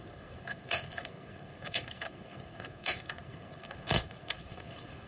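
Craft supplies being handled on a desk: three sharp clicks about a second apart, then a duller knock and a few faint ticks.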